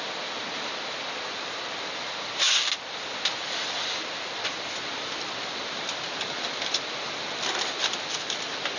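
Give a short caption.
Scattered light clicks and rustles.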